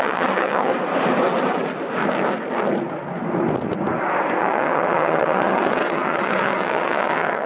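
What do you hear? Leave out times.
Fighter jet flying a display pass.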